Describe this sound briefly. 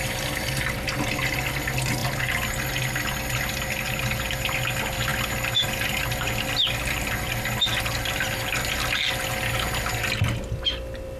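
Kitchen tap running and splashing onto a plastic plate in a stainless steel sink as a green-cheeked conure bathes under it, with a few short high plinks.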